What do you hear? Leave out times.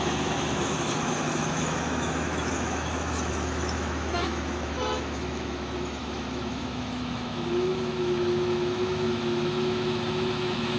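Diesel lorries driving past on a dirt road, engines running.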